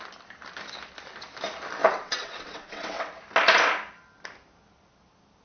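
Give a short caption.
Small plastic and metal grinder parts (a motor plate, screws and lock washers) being taken out of a plastic bag and set down on a tabletop.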